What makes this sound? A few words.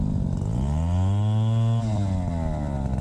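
chainsaw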